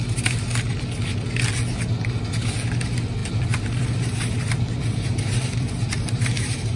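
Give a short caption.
Paper rustling and scraping as a paper strip is pushed over and under the slits of a paper sheet, in soft irregular strokes over a steady low hum.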